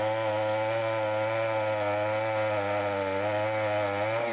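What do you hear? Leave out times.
Chainsaw running under load while ripping a wooden plank lengthwise, its engine pitch sagging briefly several times and recovering.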